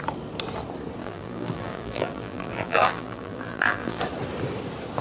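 A Cavalier King Charles Spaniel sniffing and nosing small plastic cups around on a carpet to find treats. There are scattered light plastic clicks and knocks, a louder rustling burst about three seconds in, and the sharpest click just before four seconds.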